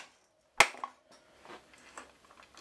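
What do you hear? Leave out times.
Handling noise.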